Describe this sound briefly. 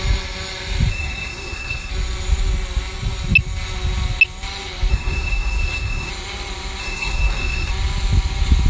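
DJI Mavic Pro quadcopter drone's propellers buzzing with a steady multi-tone whine whose pitch rises and dips as the drone manoeuvres, along with gusts of wind rumbling on the microphone. Two short sharp clicks come late on.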